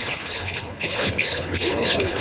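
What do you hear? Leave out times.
Heavy fish-cutting knife scraping and chopping through fish pieces on a wooden table, with a few sharp knocks of the blade on the wood.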